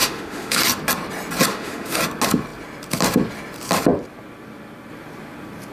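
Chef's knife chopping celery and then onion on a wooden cutting board: about a dozen sharp, uneven blade strikes against the board, some in quick runs. The strikes stop a little after three and a half seconds in.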